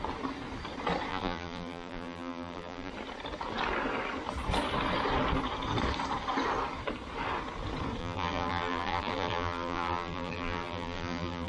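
Mountain bike riding down a dirt trail: tyres hissing over the ground with frequent sharp clicks and rattles from the bike, under a low rumble of wind on the microphone. It gets louder and hissier from about three and a half seconds in.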